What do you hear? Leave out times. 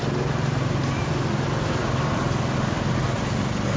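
A steady low rumble.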